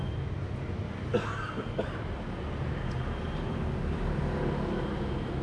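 Steady low background rumble, with two short knocks about one and one and a half seconds in.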